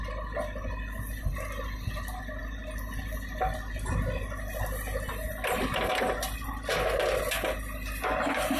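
JCB 3DX backhoe loader's diesel engine running steadily. From about five and a half seconds in, soil and clods pour out of the backhoe bucket into a steel tractor trolley, clattering and rattling in three bursts.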